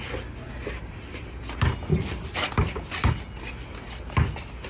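A basketball dribbled on brick pavers: four sharp bounces, unevenly spaced, between about two and four and a half seconds in.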